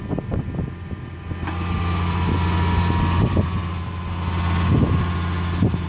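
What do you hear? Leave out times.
Tracked skid steer's engine running.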